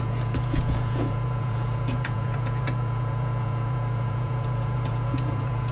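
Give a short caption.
A few sharp clicks and knocks from handling the open CB radio and bench gear.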